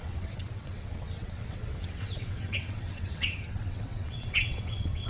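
Birds chirping in the background: short separate chirps that start about two seconds in and come several times, over a steady low outdoor hum.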